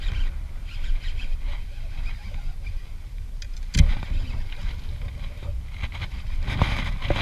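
Wind rumbling on a body-worn camera's microphone, with a few sharp knocks from handling the rod and reel and stepping on the rocks. The loudest knock comes about four seconds in, and a cluster follows near the end.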